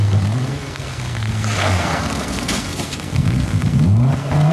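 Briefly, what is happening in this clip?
Rally car engines revving hard on a gravel special stage, the engine note climbing and dropping again and again through gear changes and lifts.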